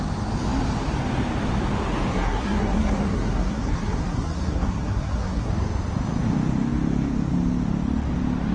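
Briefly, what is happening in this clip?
City street traffic.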